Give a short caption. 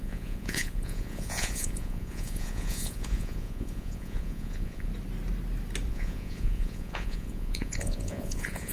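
Close-miked chewing of rice and curry eaten by hand, with scattered small wet clicks and squishes.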